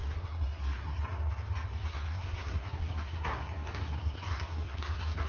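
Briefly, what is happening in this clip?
Big Thunder Mountain Railroad mine-train roller coaster climbing a lift hill.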